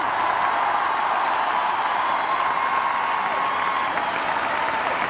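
Large concert audience applauding steadily, a dense even patter of many hands clapping.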